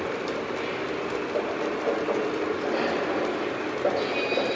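O scale model freight train rolling along the layout track: a steady rumble of its wheels on the rails as the long string of cars passes. A faint high whine joins about four seconds in.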